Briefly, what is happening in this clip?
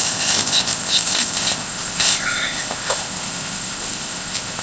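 Hedgehog chewing mealworms close to the microphone.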